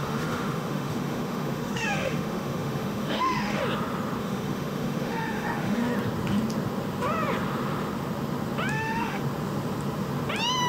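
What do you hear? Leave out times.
Newborn kittens mewing.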